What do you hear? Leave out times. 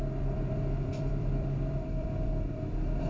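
Dacia Logan race car's engine heard from inside the cabin, running hard and climbing in pitch as it revs.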